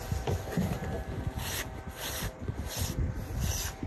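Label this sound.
footsteps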